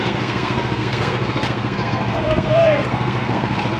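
A truck engine idling steadily, with people talking in the background.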